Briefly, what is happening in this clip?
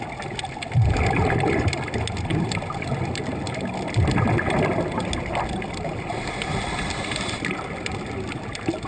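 Scuba regulator breathing underwater, heard through a GoPro's waterproof housing.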